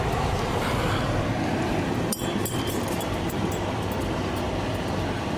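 Steady vehicle running noise heard from inside a car's cabin: engine and tyres on snowy pavement, with a short knock about two seconds in.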